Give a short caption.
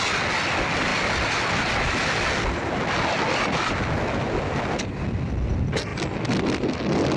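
Wind rushing over the microphone together with the road noise of a moving vehicle.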